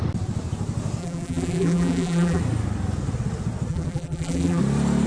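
Motorcycle engine running while riding on the road, its engine note rising twice as it accelerates: about two seconds in and again near the end.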